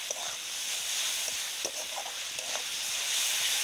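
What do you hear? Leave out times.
Onions, capsicum and sauce sizzling in hot oil in a karahi while a metal spatula stirs them, knocking and scraping against the pan a few times. The sizzle grows louder as it goes.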